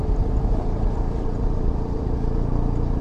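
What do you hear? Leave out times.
Bajaj Dominar 400's single-cylinder engine running at a steady pace while riding, with some wind noise on the microphone.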